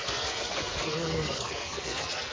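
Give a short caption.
Water sloshing and splashing in a small rock-bound pool as a metal chain is worked up and down through it by hand.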